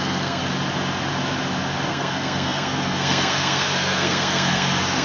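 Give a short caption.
Atta chakki flour-mill machinery running: a steady electric-motor hum under a loud, even rushing noise from the grinding machines.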